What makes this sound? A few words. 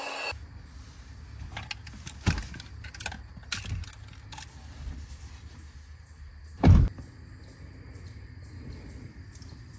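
air pump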